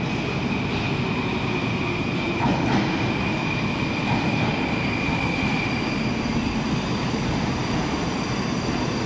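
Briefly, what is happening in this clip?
Moscow Metro "Moskva-2020" subway train pulling into the platform and slowing to a stop, running with a steady rumble.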